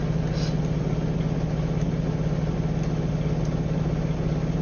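Steady low hum of a running motor with a fast, even pulse, and a faint click about half a second in.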